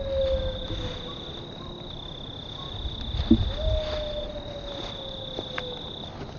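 Crickets trilling steadily at a high pitch, with brief breaks. Twice, a single long tone slowly falls in pitch over about two seconds. A few sharp knocks come through, the loudest near the start and about three and a half seconds in.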